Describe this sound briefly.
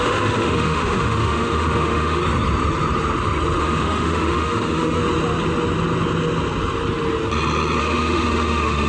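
Kubota M6040 SU tractor's diesel engine running steadily under load as it pulls a rotary tiller through wet paddy mud, with slight rises and falls in engine note.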